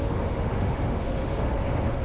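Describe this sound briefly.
Zero SR/S electric motorcycle being ridden at speed: wind rushes over the microphone in a steady low rumble, over which runs the steady whine of the electric motor and drivetrain.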